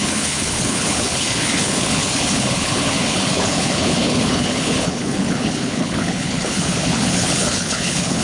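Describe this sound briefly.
GWR Hall class steam locomotive 'Kinlet Hall' moving past with its coaches: wheels clicking over the rail joints over a steady rumble, with hissing steam. It gets louder as the train comes closer.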